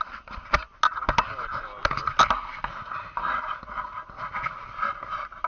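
Irregular knocks, scrapes and rubbing from handling a landing net and the camera on a boat, over a steady whirring.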